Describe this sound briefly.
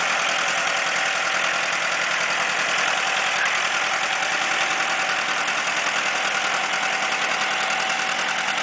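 Classic John Deere two-cylinder tractor engine running steadily under load while pulling a weight-transfer sled.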